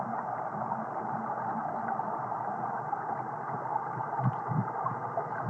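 Water heard through a submerged waterproof camera: a steady, muffled rushing of moving water, with two low thuds near the end.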